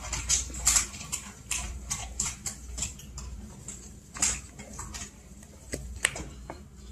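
Wooden spoon stirring thick pancake batter in a mixing bowl: soft, irregular clicks and taps of the spoon against the bowl.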